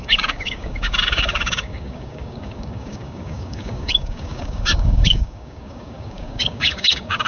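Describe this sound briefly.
House sparrows giving short, sharp chirps in small scattered clusters.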